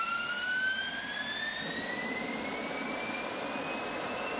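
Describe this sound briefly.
Home-built turbojet made from a Garrett automotive turbocharger starting up hot.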